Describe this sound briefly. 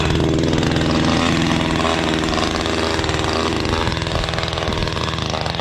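Snowmobile engine idling steadily.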